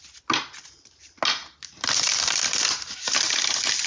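A tarot deck being shuffled by hand: two sharp card clacks in the first second and a half, then a rapid rustling shuffle about two seconds in that lasts about a second, and a shorter one near the end.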